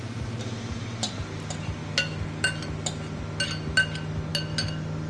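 A spoon clinking against a glass bowl and steel pan as tomato sauce is scooped out: about a dozen sharp, ringing clinks at an uneven pace, starting about a second in.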